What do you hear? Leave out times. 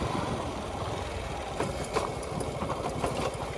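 Suzuki Gixxer SF motorcycle engine running at low speed on a rough dirt trail, with scattered knocks and rattles from the bike over the bumps.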